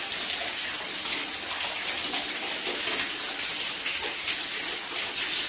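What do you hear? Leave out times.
Mains water running steadily through a hose into a towel-rail radiator as it is flushed out, spraying at the valve fitting and splashing into a bucket: a steady rushing hiss.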